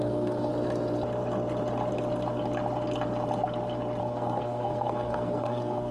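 Cuisinart single-serve coffee maker brewing a K-Cup: its pump hums steadily while a thin stream of coffee pours and splashes into a glass mug, with scattered small splashes.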